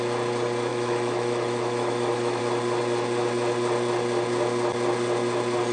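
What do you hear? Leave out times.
Drill press motor running while a hole saw cuts through a steel plate. A steady hum.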